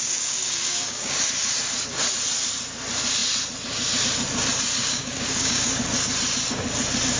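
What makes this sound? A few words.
steam locomotive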